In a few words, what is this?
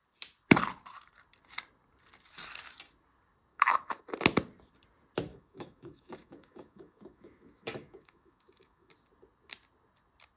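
plastic wrapper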